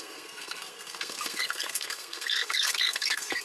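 Pen scratching and paper rustling on a clipboard as forms are filled in and pages handled, a run of small clicks and scrapes that grows busier and louder in the last second or so, where faint voices join in.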